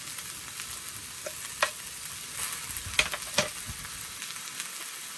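Sliced onions frying in oil in a pan, sizzling steadily as they cook down. A utensil clicks against the pan several times between about one and three and a half seconds in.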